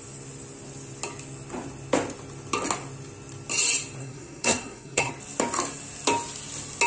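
Perforated metal skimmer spoon stirring and scraping around an aluminium pot, with irregular clinks and scrapes about once a second. A ground ginger-garlic and herb paste is being sautéed in oil with onions, with a low frying sizzle underneath.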